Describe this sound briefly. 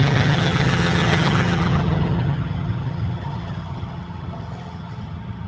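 Two CSX GE ES44AC diesel-electric locomotives approaching: two short blasts of the lead locomotive's multi-chime air horn.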